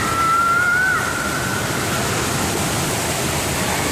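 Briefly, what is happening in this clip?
Steady rush of water from a pool spray fountain splashing into an indoor pool.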